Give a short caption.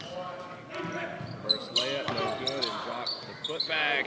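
Basketball bouncing on a hardwood gym floor during live play, with scattered sharp knocks, and players' and spectators' voices calling out in the large hall.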